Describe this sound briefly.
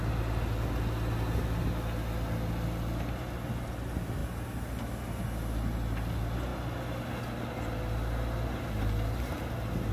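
Hydraulic excavator's diesel engine running steadily as the machine digs and swings its bucket.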